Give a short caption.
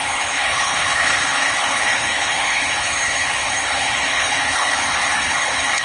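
Electric heat gun switched on, its fan motor whining up to speed.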